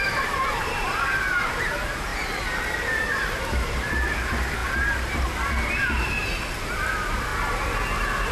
Poplar, London, UK - Summer storm, urban scape
Recording captured in the Summer of 2016. Thunderstorm, rain, a nearby children's playground and and overground rail line.